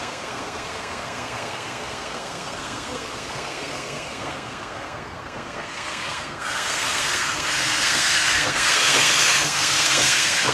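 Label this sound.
steam locomotive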